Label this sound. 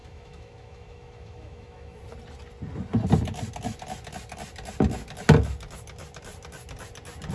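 water tap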